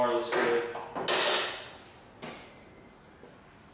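A loud metallic clunk about a second in as a Subaru WRX STI's steel hood is raised, ringing briefly, then a lighter click as it is propped open.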